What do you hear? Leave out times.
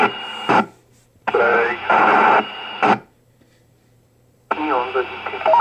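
K-PO DX 5000 CB radio on FM receiving a weak transmission: faint, broken speech buried in hiss, over a steady low hum.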